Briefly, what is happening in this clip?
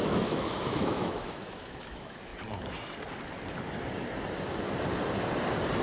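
Ocean surf breaking on the beach in repeated surges that rise and fall.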